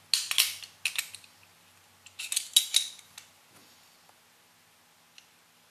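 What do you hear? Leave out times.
Scattered clicks and clacks of metal and plastic parts as a WE Glock 17 gas blowback airsoft pistol is reassembled: inner barrel, recoil spring guide and slide being fitted and handled, in short bursts with pauses between.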